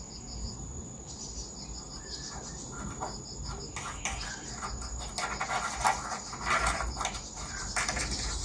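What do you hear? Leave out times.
Crickets trilling steadily in a high, pulsing chorus.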